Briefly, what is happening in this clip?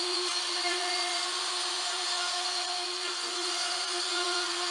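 DeWalt trim router with a straight bit cutting a groove in MDF board, its motor running steadily at a constant pitch.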